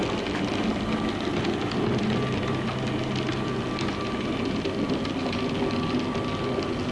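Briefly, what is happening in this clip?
Model steam locomotive and its wagons running slowly along model railway track: a small electric motor whirring with a steady low hum, and many light clicks and rattles of the wheels over the rail joints and points.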